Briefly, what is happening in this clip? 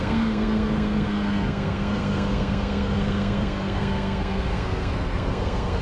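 CFMOTO 250SR's single-cylinder engine pulling under way, heard from the rider's seat over wind and road noise. Its pitch rises under throttle and steps abruptly between gears several times as it shifts without the clutch through a quickshifter.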